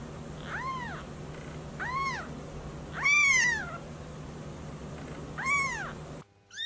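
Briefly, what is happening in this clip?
Cats and very young kittens meowing.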